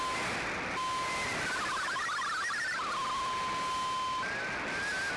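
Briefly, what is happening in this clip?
MFSK digital-mode shortwave signal received on an Icom IC-R8600, over static hiss: a steady single tone, a short burst of warbling data tones (the picture header), the steady tone again.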